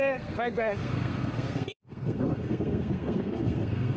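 Steady running and road noise of a scooter being ridden on a dirt lane, with a brief voice call in the first second. The sound cuts out sharply for a split second about two seconds in, then the riding noise picks up again.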